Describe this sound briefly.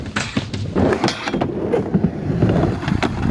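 Skateboard rolling on a plywood miniramp.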